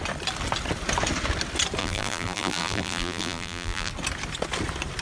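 Footsteps crunching and scuffing on a loose, rocky trail, in an uneven run of sharp crunches and small stone clatters.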